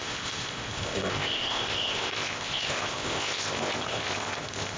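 Steady rushing background noise with scattered sharp clicks, and a brief steady two-pitch tone about one and a half seconds in.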